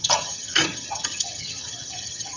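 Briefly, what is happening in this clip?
Battered banana cheese balls deep-frying in a pan of hot oil, sizzling and crackling steadily.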